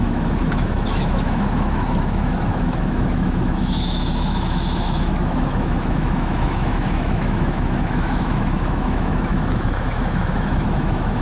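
Straight truck's engine running steadily, heard from inside the cab. About four seconds in, a sharp hiss of air lasts just over a second, with a shorter, fainter hiss a couple of seconds later.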